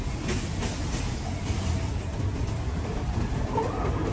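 Steady low rumble of a car on the move.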